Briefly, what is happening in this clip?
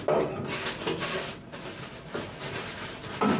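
Irregular knocks, clatter and rustling as a foil-wrapped ham is handled at an open oven with oven mitts: the oven rack and dish knocking and the aluminium foil crinkling.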